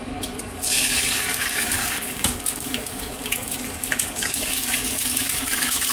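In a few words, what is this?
frying eggs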